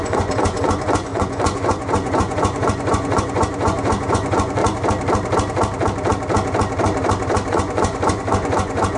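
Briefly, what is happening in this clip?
Lanz Bulldog 35 hp single-cylinder two-stroke hot-bulb engine idling with a steady, regular beat, running again after many years standing.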